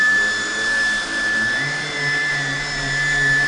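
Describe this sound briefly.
Lupe Pure Cordless stick vacuum running on high over carpet, its motor a steady high whine.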